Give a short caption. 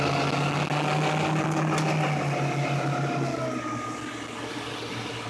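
Twin Suzuki outboard motors running under way.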